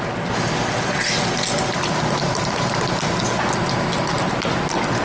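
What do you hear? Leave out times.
Wire whisk beating a thick, soft cream cheese and mayonnaise mixture in a ceramic bowl. It makes quiet wet squelching.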